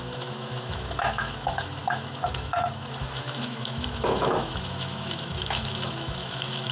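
Diced carrots, celery and onion sizzling in hot bacon grease in an enameled cast-iron Dutch oven: a steady frying hiss with a run of sharp pops between about one and two and a half seconds in, and a brief louder crackle just past the middle.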